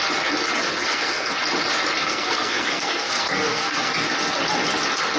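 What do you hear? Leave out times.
Steady rush of running water from a small pump recirculating iced water through the two plates of a beeswax foundation press.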